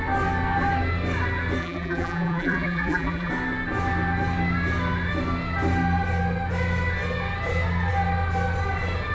Ln., Sec., Lixing Rd., Sanchong Dist., New Taipei City - Traditional temple festivals